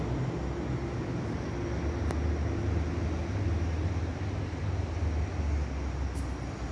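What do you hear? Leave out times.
Steady low rumble of distant city traffic.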